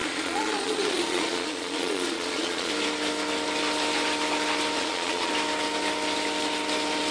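Bath being filled from the tap: water pouring steadily into the tub, with a steady hum under the rush of water.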